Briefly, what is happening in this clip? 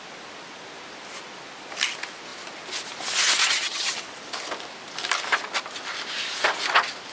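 Steady hiss.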